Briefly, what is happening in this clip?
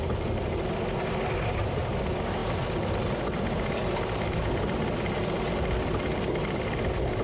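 Krone BiG Pack large square baler and its tractor running close up as the pickup feeds a windrow of corn fodder into the baler: a loud, steady mechanical din.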